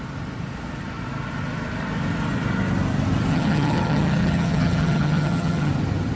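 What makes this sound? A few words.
vehicle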